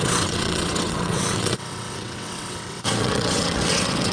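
Bench-motor buffing wheel running with a steady hum while a CA-glue-finished wooden pen blank is pressed against the spinning wheel, a continuous rubbing hiss as the finish is polished. About two seconds in it goes quieter for about a second, then returns.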